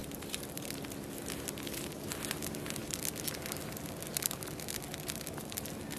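Small campfire of sticks and twigs crackling, with frequent irregular pops and a louder snap about four seconds in.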